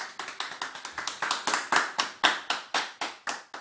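A few people clapping in a small studio, about six claps a second, getting louder and then tailing off.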